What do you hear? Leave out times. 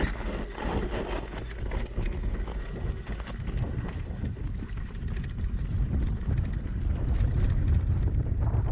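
Wind buffeting an action camera's microphone as a mountain bike rides a dirt and gravel single track. Tyres crunch, and the bike rattles and knocks over the bumps.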